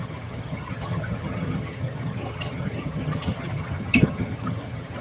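A handful of faint, isolated computer keyboard keystrokes, about six single clicks at irregular intervals, over near silence.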